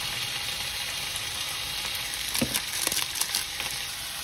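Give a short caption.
Instant noodles cooking in a pan on the stove, hissing and sizzling steadily, with a few sharp clicks.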